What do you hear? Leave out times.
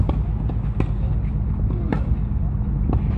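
Tennis rally on a clay court.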